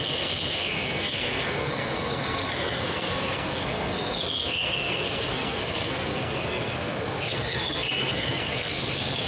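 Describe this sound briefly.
Several songbirds singing.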